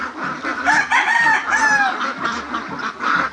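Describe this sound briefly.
Large flock of domestic ducks quacking and chattering continuously.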